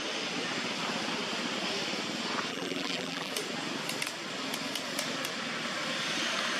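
Steady outdoor background noise, with a quick run of about six sharp clicks near the middle.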